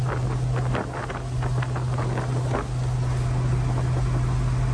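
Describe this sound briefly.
1965 Pontiac GTO's V8 engine running at a steady speed, a deep, even drone, with wind noise on the microphone and occasional short knocks.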